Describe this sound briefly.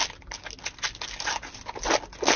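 A 2021 Topps Series 1 baseball card pack's foil wrapper being torn open and crinkled.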